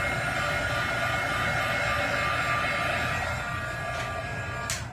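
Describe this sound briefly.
Handheld hair dryer running steadily, a rush of air with a steady whine, used to blow wet acrylic pour paint across a canvas.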